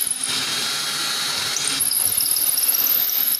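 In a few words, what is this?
drill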